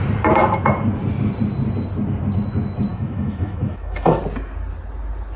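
A glass tumbler set down on a stone countertop: a few quick knocks of glass on stone about half a second in. A little after four seconds, a single clink of a ceramic mug lifted from a shelf.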